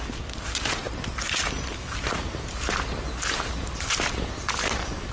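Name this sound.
footsteps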